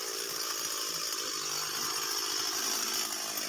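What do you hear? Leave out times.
Stihl MS 360 two-stroke chainsaw cutting lengthwise through meranti timber at full throttle.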